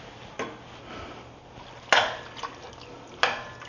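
A spoon clanking sharply against a stainless steel pot three times, with faint sloshing of broth being stirred.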